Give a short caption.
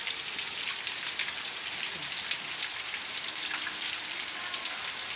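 Heavy rain falling steadily on a wet paved yard and puddles, a constant hiss of drops.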